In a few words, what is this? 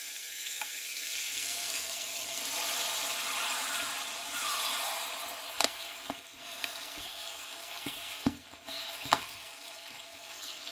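frying meat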